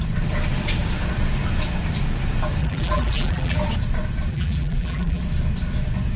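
Bathroom sink tap running while water is splashed by hand, with scattered small splashes and drips over a steady low hum.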